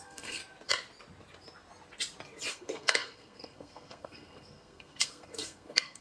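Close-miked eating of whole boiled eggs: a series of sharp wet mouth smacks and clicks in small clusters, mixed with a metal spoon clinking against a metal bowl.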